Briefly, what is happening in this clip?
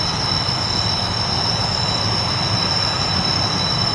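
A chorus of night insects trilling steadily at a high pitch.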